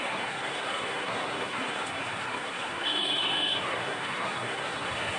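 Steady rain, an even hiss. About three seconds in, a brief high-pitched tone sounds over it for under a second.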